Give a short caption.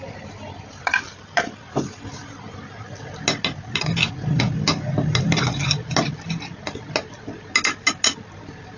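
Metal spoon stirring a wet grated vegetable and spice mixture in a ceramic bowl, with irregular clinks and taps of the spoon against the bowl.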